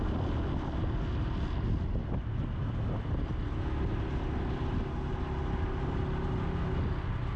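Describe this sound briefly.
Honda Super Cub C125's single-cylinder four-stroke engine and exhaust running while riding, its note shifting in pitch now and then with the throttle, with wind rushing over the microphone.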